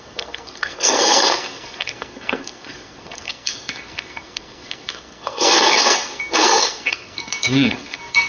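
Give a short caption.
A person slurping hot udon noodles from a bowl with chopsticks.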